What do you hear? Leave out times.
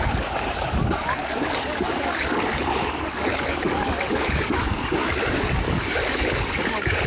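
Wind gusting on the microphone in irregular buffets, over a steady rushing noise.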